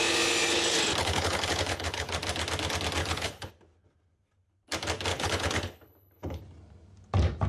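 Cordless impact driver hammering a screw into a solid maple block for about four seconds, then stopping. A second short burst of driving follows about four and a half seconds in, and a single sharp knock comes near the end.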